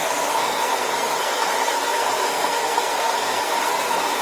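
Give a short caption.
Portable electric bandsaw running steadily while its blade cuts through a small stainless steel part: an even motor and blade noise with a steady high tone through it.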